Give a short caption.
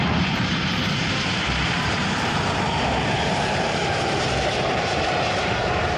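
Airbus A220 airliner's twin geared turbofan engines at takeoff thrust during the takeoff roll and climb-out.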